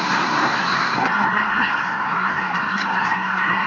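A huge flock of geese, mostly snow geese, calling all at once in flight: a dense, steady chorus of many overlapping calls with no gaps.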